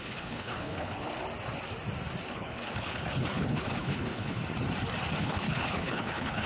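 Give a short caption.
Wind rumbling and buffeting the microphone over a steady hiss.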